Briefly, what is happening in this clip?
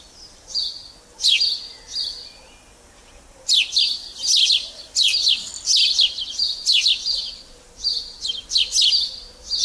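Birds chirping: rapid runs of short, sharp, high chirps that go on almost without a break.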